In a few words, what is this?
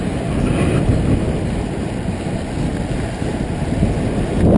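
wind noise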